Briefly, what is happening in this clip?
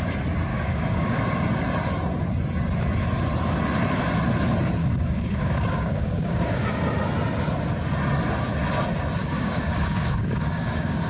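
Jet engines of a British Airways Airbus A320-family airliner on final approach with gear down, passing close by.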